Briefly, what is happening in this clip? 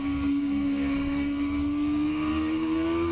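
2005 Suzuki GSX-R600 inline-four racing engine under way on track, heard from on board.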